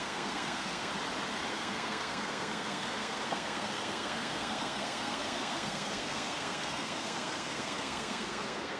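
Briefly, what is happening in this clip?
Small mountain-forest waterfall and creek: water rushing and splashing over rocks, a steady rush with no pauses.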